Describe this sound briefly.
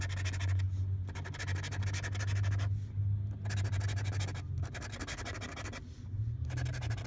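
Scratch-off lottery ticket being scratched with a metal-edged tool.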